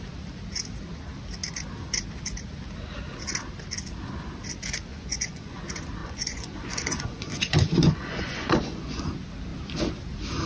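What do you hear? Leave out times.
Small scissors snipping through a scrap of cotton fabric, a run of faint, quick snips.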